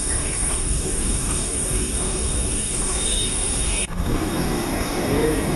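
Outdoor ambience: a steady high insect buzz with faint, scattered bird chirps. About three and a half seconds in, the sound breaks off and a short, loud, low thump follows.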